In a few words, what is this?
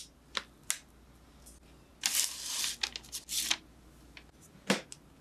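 kitchen wrap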